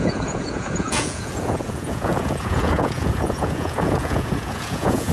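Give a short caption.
Heavy diesel machinery running: a crawler bulldozer's engine with its blade pushing gravel.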